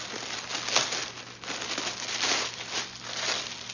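Clear plastic bag crinkling irregularly as a hoodie is unwrapped and pulled out of it, thinning out near the end.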